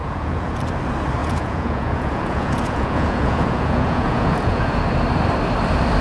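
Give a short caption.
QR National diesel locomotive LDP002, running light with VL362, approaching, its engine and wheel noise steadily growing louder.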